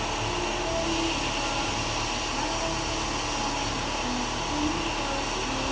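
Steady, even whooshing background noise with no distinct knocks or clicks.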